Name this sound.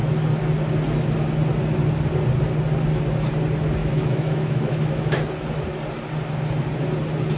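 spray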